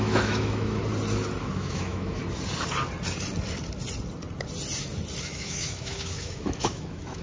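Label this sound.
rummaging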